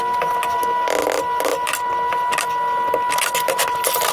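Scattered light metallic clicks and clatter of hand tools and pins being handled on a cast brake caliper, with a short scraping burst about a second in and a quick run of clicks near the end, over a steady high hum.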